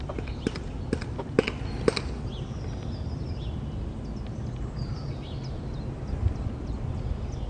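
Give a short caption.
Outdoor sound of a horse being ridden around a sand arena: soft scattered knocks and clicks of hooves and tack over a low steady rumble, with a few faint high chirps.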